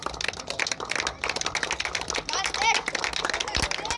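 Small outdoor crowd clapping: many irregular, overlapping hand claps, with a voice faintly heard near the end.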